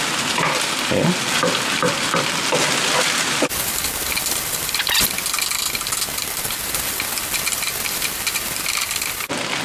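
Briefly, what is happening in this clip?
Fried rice and egg sizzling in a hot frying pan, stirred and scraped with a wooden spatula in many short strokes.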